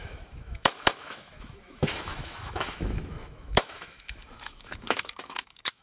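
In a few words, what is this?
handgun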